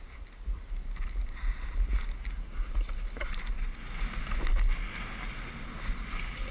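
Snowboard sliding over snow with a steady hiss, wind rumbling on the microphone, and a single loud thump about four and a half seconds in.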